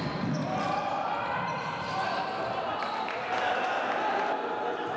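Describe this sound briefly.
Indoor futsal match in a reverberant sports hall: players and spectators shouting and calling almost continuously, with the ball knocking off feet and the wooden floor now and then.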